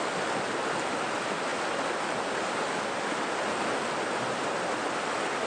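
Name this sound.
river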